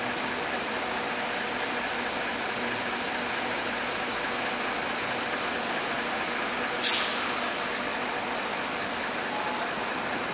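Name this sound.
street traffic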